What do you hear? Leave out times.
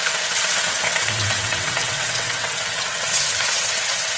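Pieces of marinated fish frying in hot oil in a steel kadhai.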